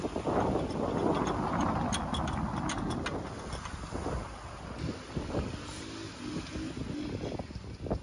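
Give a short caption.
Wind gusting on the microphone.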